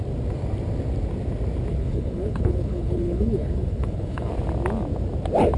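A golf driver striking a ball off the tee near the end, a single sharp crack, over a steady low rumble of wind on the microphone.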